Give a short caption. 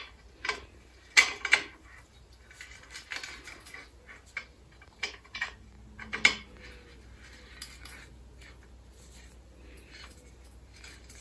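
Steel spanner clinking against bolts and a steel frame as the bolts are worked and tightened: scattered sharp metallic clicks and clinks with quiet gaps between them.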